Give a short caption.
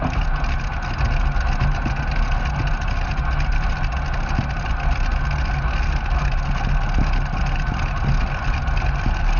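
Twin Rolls-Royce Griffon V12 aero engines of a heavy modified pulling tractor idling loudly and steadily, heard from the driver's seat.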